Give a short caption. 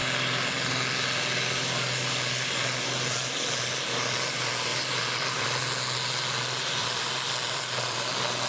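Pulling tractor's engine running hard and steady under full load during a pull.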